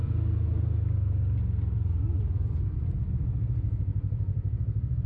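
Side-by-side UTV engine running at low, steady revs, a deep pulsing drone.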